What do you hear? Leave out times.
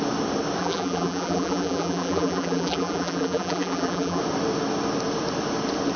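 Steady drone of a stopped New York City subway car's onboard machinery, with a constant hum running under the noise, heard from inside the front of the car.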